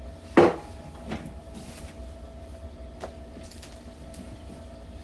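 A single sharp knock about half a second in, followed by a few faint clicks, over a steady low hum.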